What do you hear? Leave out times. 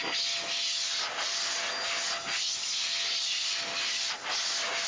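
High-pressure electric air blower blasting dust out of a PC's water-cooling radiator fins.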